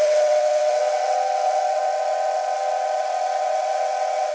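Steam whistle of JR Kyushu 8620-class steam locomotive 58654 held in one long, steady blast, a chord of several tones, sounded as the train departs. It dips slightly in pitch and cuts off sharply near the end.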